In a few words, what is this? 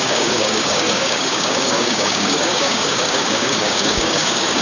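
rain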